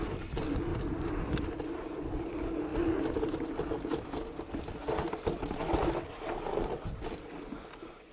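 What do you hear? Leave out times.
Electric mountain bike ridden down a rough woodland trail: tyres rolling over dirt, with frequent sharp knocks and rattles from the bike over bumps.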